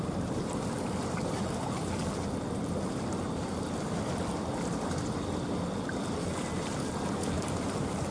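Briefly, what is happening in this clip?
Steady low rush of wind and sea water, even throughout with no distinct event.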